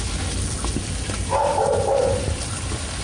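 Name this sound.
dog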